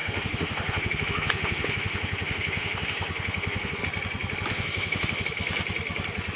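A small engine running steadily with a fast, even low throb, and faint high chirps in short groups every second or so.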